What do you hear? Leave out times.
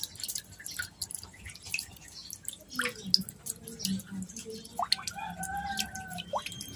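Water in a metal basin holding live fish: scattered small drips, plinks and splashes at irregular intervals.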